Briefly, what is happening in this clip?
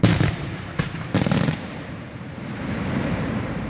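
Aerial firework shells bursting overhead.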